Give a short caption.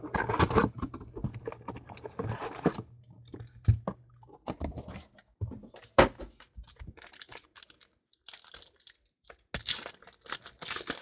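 Trading-card boxes being torn open and handled: repeated tearing and crinkling of wrapping and cardboard, with a few sharp knocks as boxes are set down on the table.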